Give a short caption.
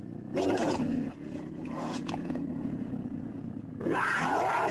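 Cougar vocalizing: a low, continuous growl broken by four louder calls spread through it.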